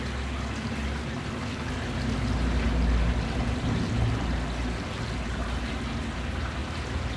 Maribor, Koroska cesta, Vinarjski potok - stream in tube under stret
Vinarjski potok, a little stream coming from the Vinarje area, crosses the street here in a big tube.
(SD702 AT BP4025)